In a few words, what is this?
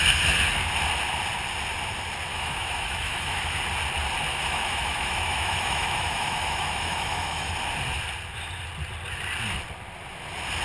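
wind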